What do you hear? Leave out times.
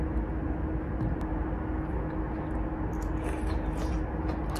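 Steady low room hum with a faint steady drone, under soft eating sounds.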